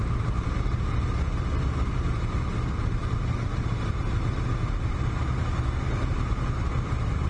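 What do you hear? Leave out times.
WACO YMF-5 biplane's seven-cylinder Jacobs radial engine and propeller droning steadily at cruise power in flight, heard from the open cockpit with wind rushing past.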